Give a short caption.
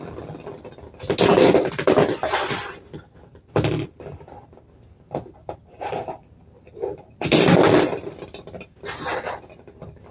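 Lego spinning tops and pieces being handled and launched, knocking and clattering in irregular bursts.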